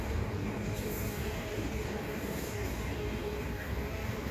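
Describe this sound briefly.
Double-stack container train's loaded well cars rolling past close by, a steady rumble and clatter of steel wheels on rail with a thin squeal from the wheels.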